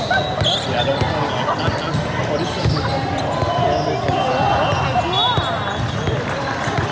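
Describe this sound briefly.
Indoor volleyball play in a large hall: constant chatter of players and spectators, with the thuds of volleyballs being bounced and struck throughout.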